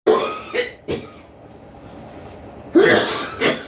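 A man coughing hard in two fits: several coughs in the first second and another run of coughs about three seconds in.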